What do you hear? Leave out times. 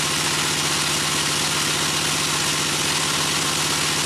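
A band sawmill running steadily while its blade cuts lengthwise through a teak log: a constant loud machine drone with a steady low hum under a hissing wash of noise.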